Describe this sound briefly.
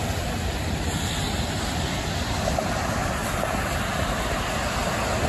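Steady rushing noise of heavy highway traffic, tyres hissing on wet pavement as trucks and cars pass.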